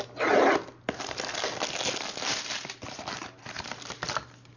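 Plastic shrink-wrap on a sealed sports-card box being cut and torn open, then crinkling as it is pulled off and the box is opened. There is a short, louder rip about half a second in.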